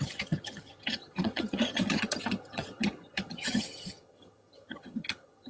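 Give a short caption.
Close rustling and clicking of hands handling fishing gear (net mesh, straps and plastic buckles), in two busy spells with a few lone clicks, over a faint steady hum.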